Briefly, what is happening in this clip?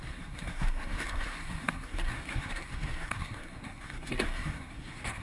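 2012 Specialized SX Trail mountain bike riding down dry dirt singletrack: tyres rolling over dirt and rocks under a steady low rumble, with scattered sharp clicks and clatters from the bike.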